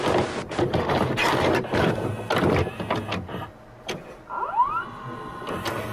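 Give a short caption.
A VCR mechanism loading and starting a videotape: a run of clicks and clunks with motor whirring over tape hiss.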